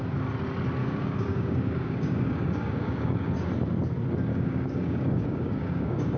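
Motorcycle in motion, heard from the bike itself: the engine running steadily under a thick layer of wind and road noise.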